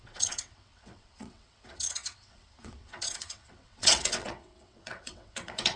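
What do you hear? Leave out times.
Socket ratchet wrench clicking as it turns a tight steering-arm nut on a Craftsman YT4000 yard tractor.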